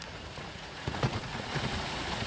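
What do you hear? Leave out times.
Dry bread crumbs poured onto a heap of flour in a plastic bowl: a steady rustling hiss with scattered small ticks.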